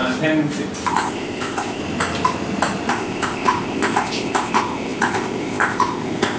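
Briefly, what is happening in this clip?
Table tennis rally.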